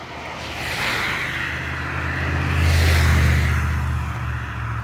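A car passing by on the road, its tyre noise and engine growing louder to a peak about three seconds in, then fading away.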